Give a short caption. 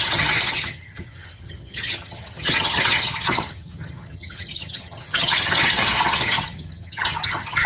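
Water-soaked sponges without soap suds being squeezed by hand, each squeeze sending a gush of water splashing into a tub of water below.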